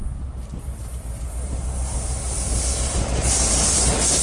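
CSX diesel freight locomotive approaching and passing close by: a steady low engine drone growing louder, then a loud rushing noise from about three seconds in as the locomotive goes past.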